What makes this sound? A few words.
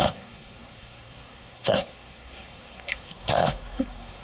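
dog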